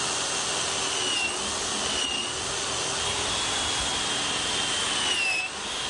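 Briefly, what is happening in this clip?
Black & Decker DR260 corded 3/8-inch drill running under load, boring a 3/4-inch installer's bit into a block of wood.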